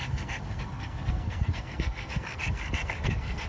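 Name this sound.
dog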